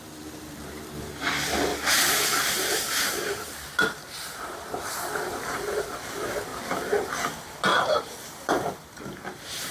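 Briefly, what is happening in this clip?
Metal ladle stirring a bubbling, sizzling palo sauce in a large steel wok.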